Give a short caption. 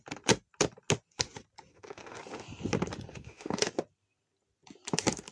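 Scissors cutting through a stiff clear plastic blister pack, with irregular sharp snips and clicks and the plastic crinkling and crackling as it is handled, broken by a few short pauses.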